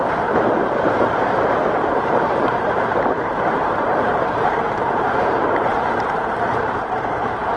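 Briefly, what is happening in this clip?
Steady rushing noise of a moving bicycle ride: wind over the camera's microphone mixed with tyres rolling on a paved path, even in level throughout.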